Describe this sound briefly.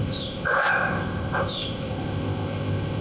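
Geese honking.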